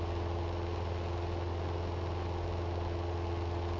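Cessna 172's piston engine and propeller droning steadily in cruise, a constant low hum with a few faint steady tones above it.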